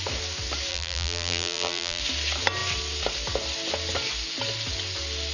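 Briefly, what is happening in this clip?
Onions and peppers sizzling as they stir-fry in a nonstick wok, with a wooden spatula scraping and knocking against the pan.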